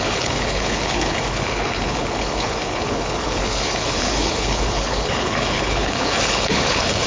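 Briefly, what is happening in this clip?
A pot of curry sizzling steadily while it is stirred with a metal spoon, with a few sharp clicks of the spoon against the pot.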